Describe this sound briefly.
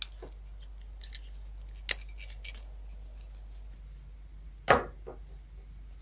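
Birch bark being cut by hand.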